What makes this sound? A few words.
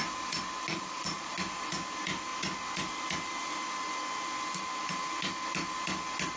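hammer on anvil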